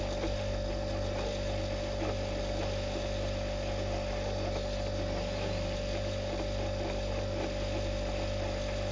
Sasino, summerhouse at Malinowa Road, kitchen - appliances
kitchen appliances in operation - fridge compressor, coffee machine, inductive stove (sony d50)
Poland, May 2016